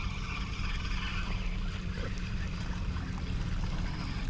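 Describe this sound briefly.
Water trickling and splashing over a steady low hum.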